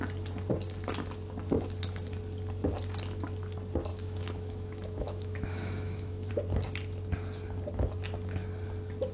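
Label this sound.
gulping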